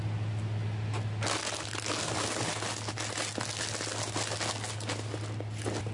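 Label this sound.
plastic bag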